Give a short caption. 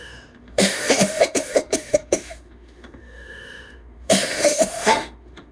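A woman coughing hard in three fits, each a rapid string of coughs, the smoker's cough of someone who has just inhaled a hit of cannabis smoke.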